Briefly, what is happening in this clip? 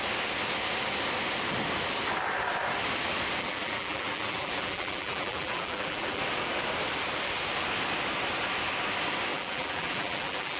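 Ocean surf breaking over a rocky reef and washing into a tide pool: a loud, steady rush of whitewater.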